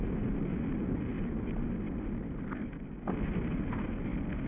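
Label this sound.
wind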